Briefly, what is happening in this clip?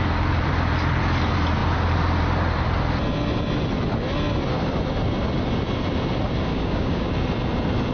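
Yamaha sport bike's engine running at freeway speed under heavy wind rush over the microphone.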